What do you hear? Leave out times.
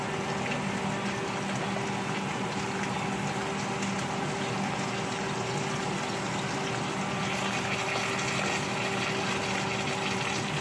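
Potato and sweet potato slices sizzling in hot oil in a skillet over a steady low hum.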